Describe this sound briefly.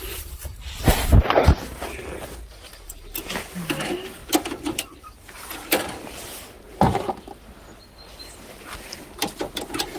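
Irregular knocks, clicks and rustling from someone moving about on straw and handling a wire-mesh gate with a metal latch.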